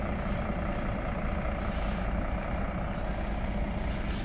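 Scania CityWide natural-gas articulated city bus idling with a steady, even hum.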